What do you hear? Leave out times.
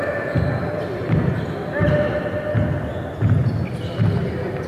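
A basketball being dribbled on a gym floor.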